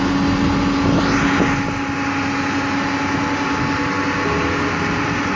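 Hyundai hydraulic excavator's diesel engine running steadily under load as it swings a suspended steel pipe. A brief rising whine comes about one and a half seconds in.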